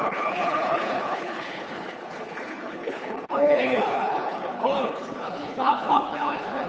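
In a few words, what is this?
voices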